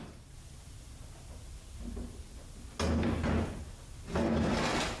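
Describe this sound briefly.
Metal parts and tools being handled during a transmission teardown.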